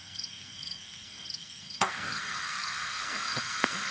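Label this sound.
cricket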